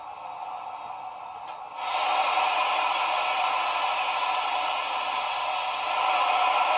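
Sound decoder of a Bachmann ROD 2-8-0 model steam locomotive, Wheeltappers DCC sound, playing a steady steam hiss while the engine stands still. The hiss starts suddenly about one and a half seconds in, after a quieter stretch of faint hiss.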